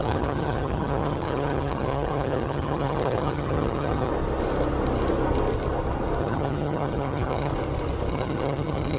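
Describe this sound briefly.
Motorcycle engine running steadily at cruising speed, mixed with wind and road noise as heard from the rider's seat.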